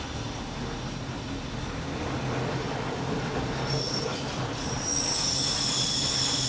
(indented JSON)
{
  "title": "lisbon, calcada do lavra - cable car station",
  "date": "2010-07-01 13:10:00",
  "description": "upper station of the tram. one waggon departing downwards, the other one arriving. echos of nearby construction workers in this narrow street.",
  "latitude": "38.72",
  "longitude": "-9.14",
  "altitude": "64",
  "timezone": "Europe/Lisbon"
}